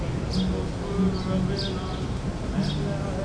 acoustic, guitar, talking, birds, birdsong
IA, USA, 18 July 2010